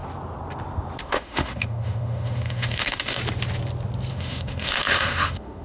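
Firewood being handled at a campfire ring. A sharp knock comes about a second in, then crinkling and tearing as the plastic wrap on a firewood bundle is cut open with a knife, with a louder rustle about four and a half seconds in.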